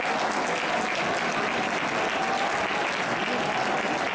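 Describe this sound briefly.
Large stadium crowd applauding steadily, with many voices from the crowd blended in underneath.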